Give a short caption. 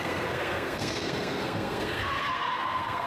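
BMX bike tires rolling and squealing on indoor skatepark ramps.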